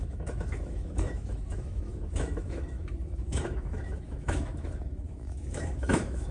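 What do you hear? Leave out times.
Irregular light clicks, taps and rustles of handling noise as a phone camera and a carried bag move with a walking shopper, over a steady low hum of store background.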